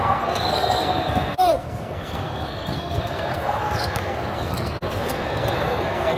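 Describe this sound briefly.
Indoor volleyball rallies in a large, busy hall: a constant hubbub of players' calls and spectators' voices, with sharp ball hits and short sneaker squeaks on the sport court.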